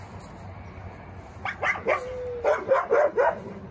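Wolf dog giving a quick run of sharp barks and yips, about seven in under two seconds after a short quiet start, with a brief held whine after the third; a warning as she defends her bone.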